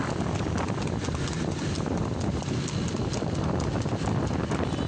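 Hoofbeats of a tanga horse racing on a paved road, many quick sharp clicks over a steady low rumble of the moving carts and traffic.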